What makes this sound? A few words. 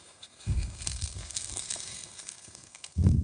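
spoon scraping pan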